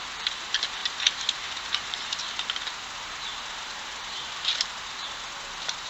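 Red fox chewing and crunching treats: a scatter of faint, sharp clicks, thickest in the first half, over the steady hiss of a trail camera's microphone.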